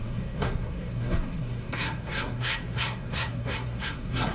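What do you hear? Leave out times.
Gloved hand spreading thickened epoxy paste on the scarf joint of a western red cedar stringer. A few scattered scrapes come first.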